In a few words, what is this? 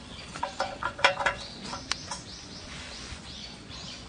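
grill grate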